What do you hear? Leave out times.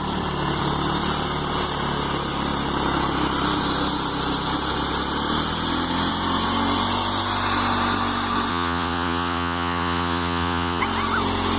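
Small engine of a homemade tractor running steadily under load while it drags a tillage tine through sandy soil.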